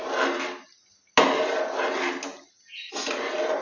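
Spoon scraping around the bottom of a metal pot while stirring thick kheer, in three long strokes, the second starting sharply about one and a half seconds in.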